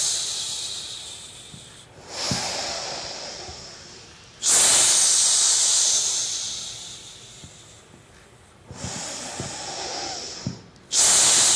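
Qigong breathing exercise: loud, hissing breaths close to the microphone. Three strong breaths start sharply and fade away over a few seconds, with softer breaths between them.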